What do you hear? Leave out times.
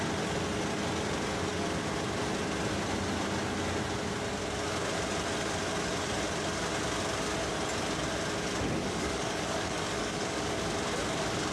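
Boat engine running steadily, a loud drone with a steady hum of tones.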